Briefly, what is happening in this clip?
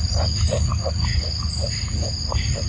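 A macaque chewing a green fruit.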